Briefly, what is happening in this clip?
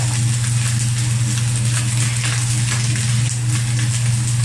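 Ground pork sizzling as it fries in a nonstick wok, a steady hiss with scattered small pops and crackles, over a steady low hum.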